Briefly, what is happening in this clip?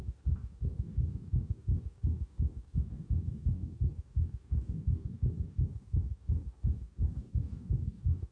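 Human heartbeat picked up through a stethoscope chest piece with a microphone clipped to it, with the chest being pressed on.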